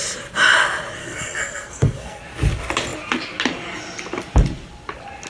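A woman breathing hard and sniffling through a tissue, her mouth burning from chili-spiced noodles. A few soft thumps follow, then sharp crinkly clicks near the end as she handles a plastic water bottle and drinks.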